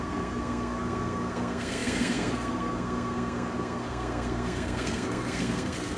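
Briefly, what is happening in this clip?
Industrial sewing machine stitching fabric in several short runs, each a brief rattle, over a steady hum.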